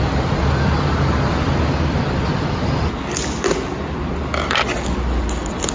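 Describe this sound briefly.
Steady low rumble of urban background noise.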